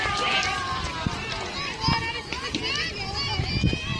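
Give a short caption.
Distant high-pitched girls' voices calling and cheering across a softball field, too far off for words to be made out, with low rumbling bursts on the microphone.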